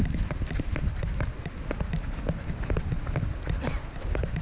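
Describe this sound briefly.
A camera worn on a trotting dog's head, jostling as it moves: a heavy low rumble of handling noise on the microphone, with a fast, irregular run of clicks and taps from the dog's footfalls and the rattling mount.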